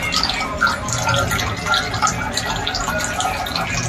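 Water from a wall tap dripping and trickling into a metal pot already full of water: a quick, irregular patter of small drips.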